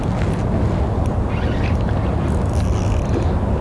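A spinning reel being cranked while a hooked fish is played on a bent rod: faint, scattered clicks and a soft hiss around the middle, over a steady low rumble.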